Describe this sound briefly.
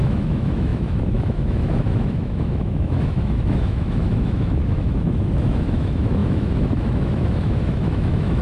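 Steady wind rush buffeting the microphone, mixed with the road and tyre noise of a vehicle driving along a highway.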